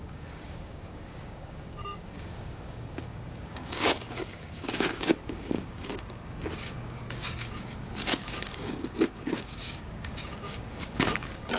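Shovel blade being driven into soil and scraping dirt out of a deep hole: a run of irregular crunches and scrapes starting about three and a half seconds in.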